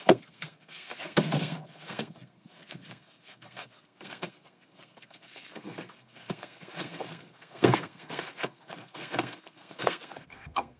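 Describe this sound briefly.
Bedding being arranged on a child's bed: rustling and shuffling of fabric and cushions, with scattered soft thumps and knocks.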